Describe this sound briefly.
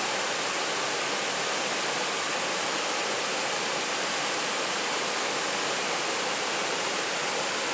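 Waterfall cascading over rock ledges into a pool: a steady, unbroken rush of water.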